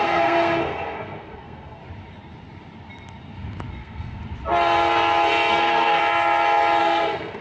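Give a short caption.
Horn of a CSX GE AC4400CW diesel freight locomotive sounding three long blasts as the train comes up and passes close by.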